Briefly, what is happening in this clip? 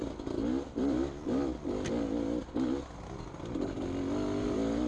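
Enduro motorcycle engine being ridden, its pitch repeatedly rising and falling with the throttle.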